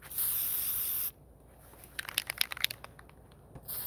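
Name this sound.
spray can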